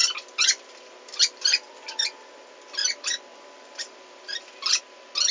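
Irregular small clicks and snaps, a few a second, of gloved hands fitting parts and wiring on top of an LS V8 engine on a dyno, over a faint steady hum.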